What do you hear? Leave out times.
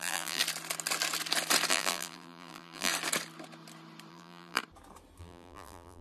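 Hands topping tortilla pizzas on a metal sheet pan.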